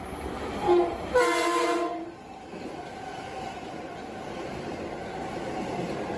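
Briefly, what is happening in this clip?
Metro-North electric commuter trains (a Budd M3A and a Bombardier M7A) passing at speed on adjacent tracks.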